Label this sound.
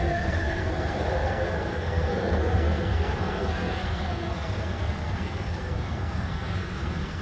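metro train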